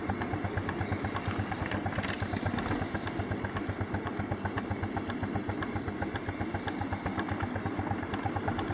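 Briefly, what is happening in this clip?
Miniature live-steam locomotive running, its exhaust chuffing in a rapid, steady beat, heard close up from the engine itself.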